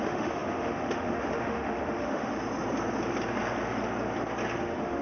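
Fishing boat's engine running steadily under way, mixed with the rush of water along the hull, with a few light clicks of gear being handled.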